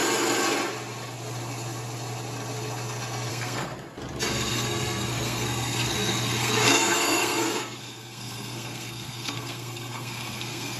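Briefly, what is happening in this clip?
JET horizontal metal-cutting bandsaw running with a steady motor hum while its blade cuts through rusty square steel tubing, with two louder stretches of cutting noise.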